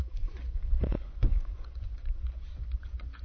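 Wind rumbling on the microphone, with scattered irregular clicks and knocks.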